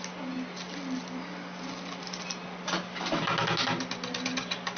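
Wet concrete being smoothed in a tin mould: a quick run of scraping clicks from a small metal tool working the surface and rim, starting about three seconds in, over a steady low hum.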